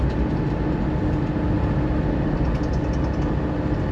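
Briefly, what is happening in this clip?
Mercedes-Benz Citaro O530 bus's diesel engine and drivetrain running under steady load at a constant speed, heard on board: a low rumble with a steady whine over it.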